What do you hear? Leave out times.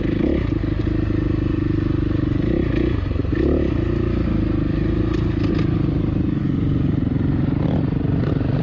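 Dirt bike engine running on a trail ride, its pitch rising and falling with the throttle, with a few brief knocks along the way.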